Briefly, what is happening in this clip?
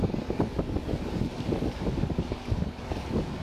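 Wind buffeting the action camera's microphone.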